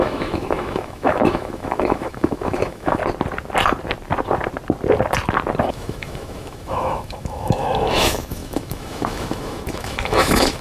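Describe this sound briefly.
Close-miked eating of spicy noodles: wet chewing with crunchy bites.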